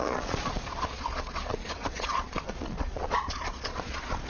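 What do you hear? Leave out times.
Metal spoon scraping and digging through thick built-up frost in a chest freezer: a dense, continuous crackle of many small scrapes and clicks.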